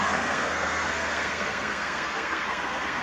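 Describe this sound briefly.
Jet airliner engines heard from a distance as a steady, even noise with a low hum underneath.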